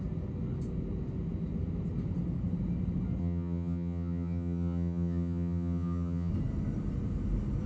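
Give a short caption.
Airbus A320's jet engines heard from inside the cabin: a steady low rumble.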